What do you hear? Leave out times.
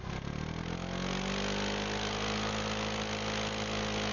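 Kawasaki J300 scooter's single-cylinder four-stroke engine and exhaust while riding, with wind noise. The engine note holds steady.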